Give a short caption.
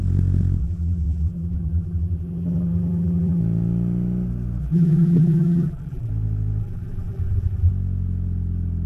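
BMW R nineT's boxer-twin engine through its Akrapovic exhaust, pulling under acceleration while being ridden: the pitch climbs, drops back at each gear change and climbs again, many times over. Short louder bursts come with several of the shifts.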